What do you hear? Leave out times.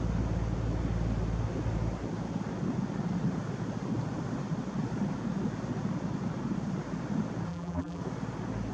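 Steady drone of a boat's engine under way.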